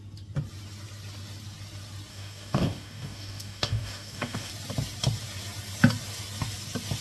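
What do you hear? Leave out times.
Bacon, carrots, onion and garlic sizzling in a pot while being stirred with a wooden spatula, with frequent irregular knocks and scrapes of the spatula against the pot.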